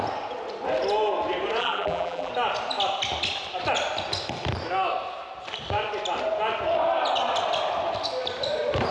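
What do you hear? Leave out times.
Handballs repeatedly bouncing and thudding on a wooden sports-hall floor and being caught and blocked, with indistinct voices, echoing in a large hall.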